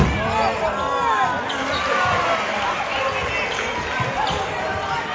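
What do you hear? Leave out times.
Basketball bouncing on a hardwood gym court.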